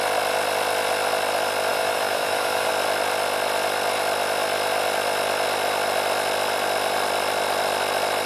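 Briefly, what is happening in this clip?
Small 12-volt tyre-inflator compressor from a Dunlop Tech tyre repair kit switching on abruptly and running at a steady pitch, building pressure with its gauge near 2 bar.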